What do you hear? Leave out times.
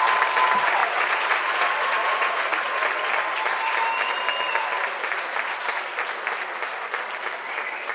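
Audience applauding and cheering after a dance routine.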